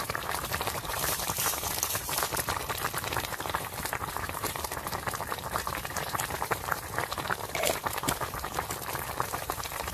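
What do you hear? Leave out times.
Food cooking over a campfire.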